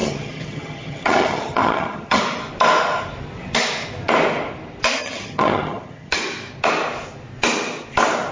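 Meat cleaver chopping bone-in mutton on a thick wooden chopping block. About a dozen sharp chops come roughly two a second, starting under one and a half seconds in, and each rings briefly.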